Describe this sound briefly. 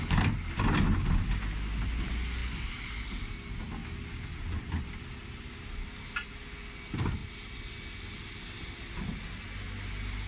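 Dennis Elite 6 refuse truck's diesel engine running while its Terberg TA-DE bin lift raises, tips and lowers two wheelie bins. Repeated loud clattering and banging bursts come from the bins and lift as they are emptied.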